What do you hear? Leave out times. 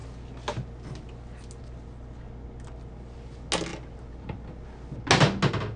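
Wooden kitchen cupboard being opened and shut while a plastic food container is put inside: a few light knocks and clicks.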